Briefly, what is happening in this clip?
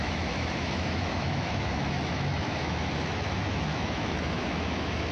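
Steady town-street background noise: an even hiss with a low rumble underneath and no distinct events.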